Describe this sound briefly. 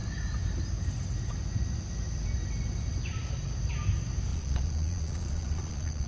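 Steady high-pitched drone of insects in forest undergrowth over a low rumble.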